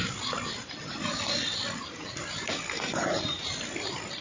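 An insect trilling in a steady high pitch, in pulses of just under a second with short breaks between, four times over.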